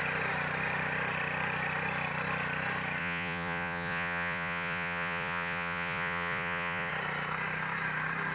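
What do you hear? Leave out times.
Small air-cooled engine of a walk-behind rotary power tiller running steadily just after being pull-started, working its blades through soil.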